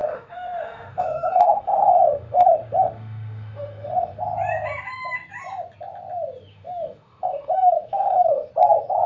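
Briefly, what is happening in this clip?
Several spotted doves cooing over one another in long runs of quick, rolling coos.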